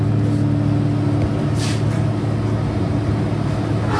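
Electric guitar amplifier humming steadily with the guitar plugged in and not being played: a constant low hum made of several pitches, from its single-coil and humbucker pickups. There is a brief rustle about two seconds in.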